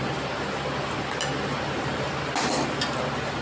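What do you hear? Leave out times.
Metal spoon clinking and tapping against a steel cup and a steel mixing bowl while chilli powder is spooned in: scattered light clinks.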